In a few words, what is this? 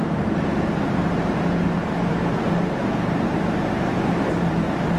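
diesel train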